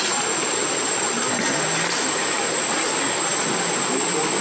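Steady insect chorus with a continuous high-pitched trill, and a few faint clicks.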